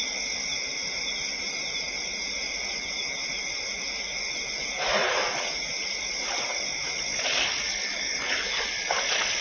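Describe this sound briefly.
Steady high-pitched hiss of night ambience at an elephant waterhole, with a few brief louder noises.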